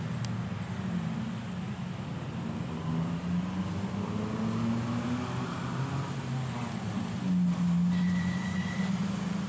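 Diesel locomotive engine running low and steady, its pitch shifting slightly now and then, with a short high tone about eight seconds in.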